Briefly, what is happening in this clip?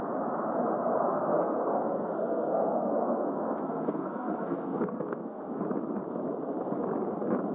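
Aircraft engine noise at high power.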